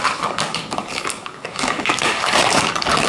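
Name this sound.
plastic bag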